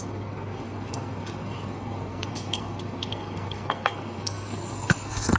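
Kitchenware clinking: a glass jar and utensils knocking against a pan, with scattered light clicks and a cluster of louder knocks and clatter about five seconds in. A steady low hum from the induction hob runs underneath.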